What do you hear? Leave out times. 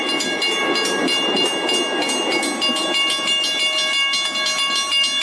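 Level-crossing bell ringing rapidly and continuously as a diesel-electric train passes the crossing.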